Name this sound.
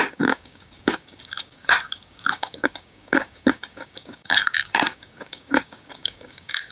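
chalk chewing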